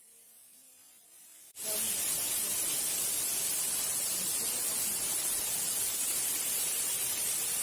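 Waterfall: a loud, steady rush of falling water that cuts in suddenly about two seconds in, after a short stretch of faint quiet.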